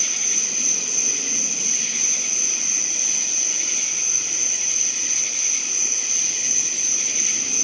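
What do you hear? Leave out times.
Crickets and other night insects singing in a steady chorus: one high, continuous trill over a fainter lower one.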